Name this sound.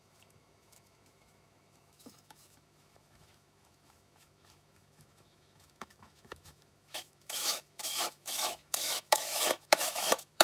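spoon scraping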